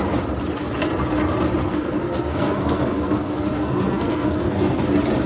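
Wheels of a wooden serving cart rolling across a hardwood floor: a steady low rumble.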